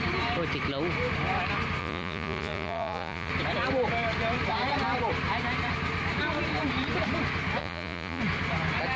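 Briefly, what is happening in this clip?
A công nông farm tractor's single-cylinder diesel engine running steadily to drive a water pump, with people's voices over it.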